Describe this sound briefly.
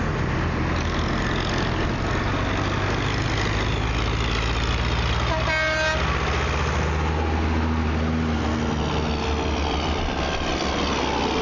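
Convoy of diesel farm tractors passing close one after another, engines running steadily.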